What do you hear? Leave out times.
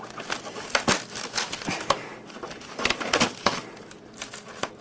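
Clear plastic wrapping crinkling and rustling in irregular bursts as it is pulled off a model railway coach by hand.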